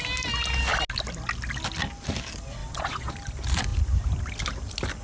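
Water sloshing as hands rub red cabbage in a basin, with a brief high-pitched call in the first second. Then a knife cutting through cabbage leaves onto a wooden chopping board, with a few sharp knocks, the loudest about two seconds in.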